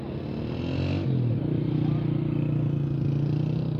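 A vehicle engine running steadily; its pitch steps up slightly about a second in, then holds.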